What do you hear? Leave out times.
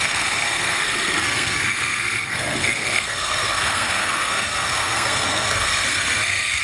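Steady, loud rush of freefall wind buffeting a helmet-mounted action camera's microphone.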